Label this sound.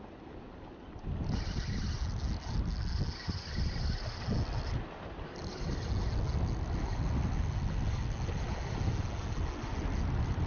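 wind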